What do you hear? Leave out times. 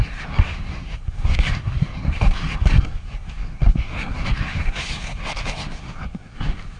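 Footsteps scrambling over loose rocks and through brush, with irregular knocks and thumps, twigs and leaves scraping, and hard panting breath from the climb.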